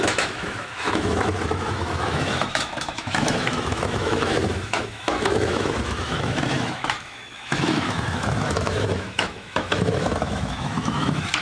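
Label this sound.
skateboard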